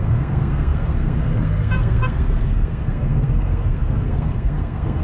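Road traffic running past close by, with two quick toots of a vehicle horn about two seconds in.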